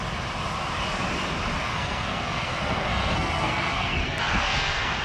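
Jet airliner engines running: a steady rushing roar that grows a little louder in the second half.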